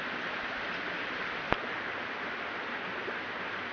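Steady hiss of a trail camera's outdoor night recording, with a faint high steady tone running under it. One short sharp click about one and a half seconds in.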